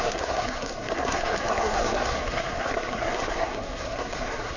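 Electric off-road scooter ridden over a rough dirt trail: a steady rumble of the tyres and suspension with rattling over the bumps.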